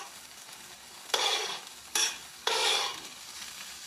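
Sliced mushrooms and onions sizzling in a hot skillet as they are scraped in from a cutting board with a spatula, in three short bursts between about one and three seconds in, each starting suddenly and fading.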